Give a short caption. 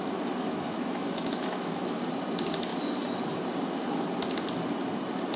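Computer mouse button double-clicking.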